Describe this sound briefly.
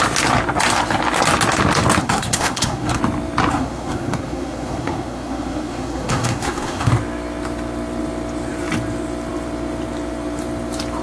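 Plastic packaging crinkling, with quick light clicks and taps, as cooked chicken strips are shaken from their bag into a plastic container.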